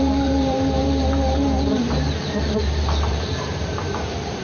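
A steady held tone with overtones for about the first two seconds, over a low hum, with faint insect buzzing around a stingless-bee hive.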